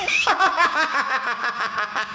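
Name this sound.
laughter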